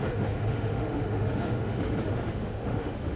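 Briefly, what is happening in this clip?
Seibu 2000 series electric train running, heard from inside the carriage: a steady low rumble with wheels clicking over rail joints.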